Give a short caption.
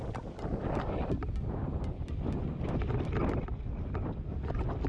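Wind buffeting the microphone of a camera riding on a mountain bike at speed downhill, mixed with the tyres and frame rattling over a rocky trail. Many small clicks and knocks run through it.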